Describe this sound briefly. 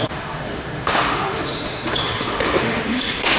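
Badminton doubles rally in a large sports hall: sharp, irregular racket strikes on the shuttlecock and players' footwork on the court floor, echoing in the hall.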